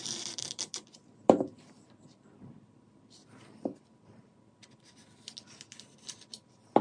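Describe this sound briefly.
Wooden slingshot parts being handled on a hard tabletop.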